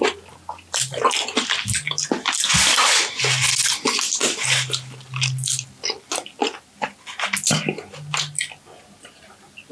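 Close-miked mukbang eating: wet chewing and lip smacking on mouthfuls of baked sea bass and rice, with many small clicks, and a louder wet stretch about two and a half seconds in.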